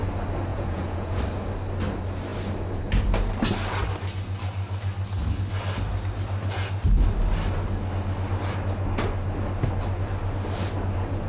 Il suono circolare e idraulico-meccanico della lavanderia a gettone di via Palestro.